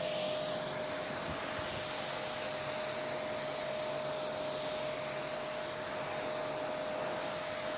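Pressure washer rinsing pre-wash foam off a car's rear hatch and bumper: a loud hiss of water spray over a steady whine from the machine, the hiss changing as the jet moves across the panels.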